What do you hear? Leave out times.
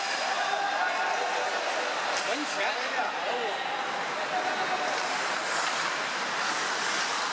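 Live ice hockey game sound: indistinct spectator voices throughout, with scattered sharp knocks of sticks and puck on the ice and boards.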